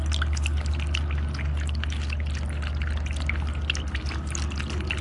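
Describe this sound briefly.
Water trickling and splashing over the stones of a small birdbath fountain, with a low steady hum underneath.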